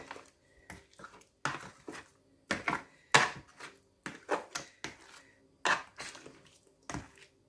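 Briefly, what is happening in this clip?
A plastic spoon scraping and knocking against a plastic mixing bowl as pieces of catfish are turned in a thick, wet seasoning paste. The result is irregular wet squelches, taps and scrapes.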